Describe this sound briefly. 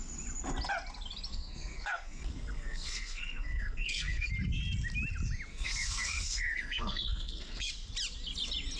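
Canada goose goslings calling: many short, high peeping chirps, thick and overlapping, with occasional squawks, over a steady low rumble.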